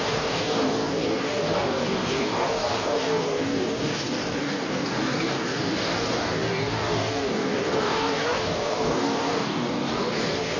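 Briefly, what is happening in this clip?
Several Super Late Model race cars running together at racing speed, their V8 engines droning loudly and steadily, the pitch rising and falling as they circle the oval.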